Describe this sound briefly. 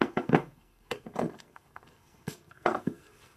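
Irregular clicks and light metal clinks as the greasy steel parts of a rotary hammer's hammer mechanism are handled and a small screwdriver pries at the spring ring on the hammer tube.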